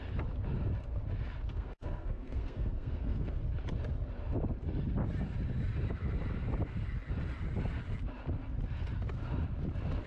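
Wind buffeting the microphone of a mountain bike riding fast along a dirt trail, with scattered rattles and knocks from the bike over rough ground. The sound cuts out for an instant about two seconds in.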